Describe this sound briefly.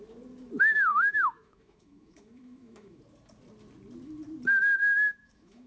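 Pigeons cooing continuously in the loft, overlaid by two loud whistles calling the racing pigeon on the roof in.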